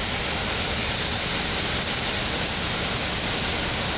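Catfish fillets sizzling in butter in a frying pan on a portable gas stove: a steady hiss.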